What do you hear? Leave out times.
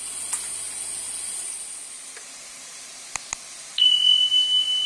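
Kitchen handling at a gas stove.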